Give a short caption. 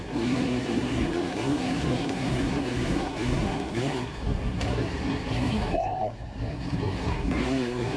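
Kawasaki KX500's two-stroke single-cylinder engine racing on a motocross track, its revs rising and falling constantly with the throttle.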